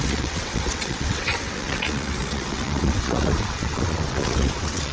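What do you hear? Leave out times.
Wind buffeting the phone's microphone: an uneven low rumble that rises and falls in gusts.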